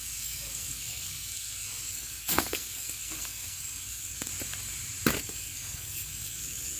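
Steady high hiss of the surroundings, broken by two sharp knocks about two and a half seconds apart and a few fainter ticks.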